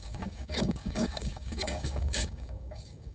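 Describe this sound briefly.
Irregular metal clicks, knocks and scraping as a wrench turns a screw-type brake piston compressor to push back a rear brake caliper piston.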